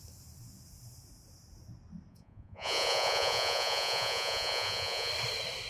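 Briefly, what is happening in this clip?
A woman's deliberate breathing.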